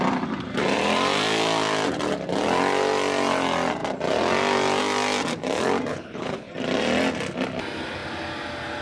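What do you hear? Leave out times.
ATV engines revving hard, their pitch rising and falling again and again as they are throttled through a mud pit, with a few brief breaks between runs.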